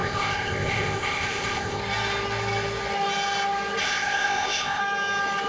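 CNC 6090 router's spindle whining steadily as a 3 mm ball-nose cutter makes a finishing pass through wood. A lower hum under the whine shifts about halfway through as the head moves across the work.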